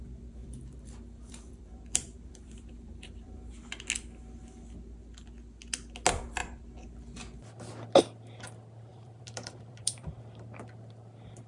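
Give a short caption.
Plastic LEGO pieces being handled and pressed together: a dozen or so light, scattered clicks and taps at irregular intervals.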